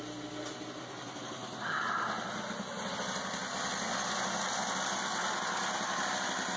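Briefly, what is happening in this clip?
Small gasoline snowblower engine running steadily.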